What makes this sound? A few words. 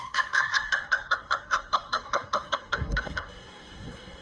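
laughter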